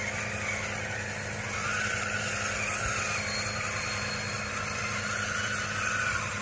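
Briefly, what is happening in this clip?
Electric drive motors and gearboxes of a radio-controlled construction model whining as it drives, the pitch wavering up and down with the throttle over a steady low hum.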